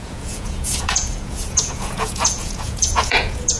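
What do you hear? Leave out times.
Knife blade clicking against a plastic cutting board while trimming the fat cap off raw beef steaks: faint, sharp, scattered clicks.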